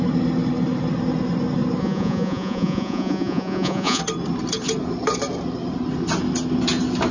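Steady hum of a running pellet grill. From about halfway on, sharp metallic clanks and rattles as the steel wire rack and perforated metal tray are handled inside the grill.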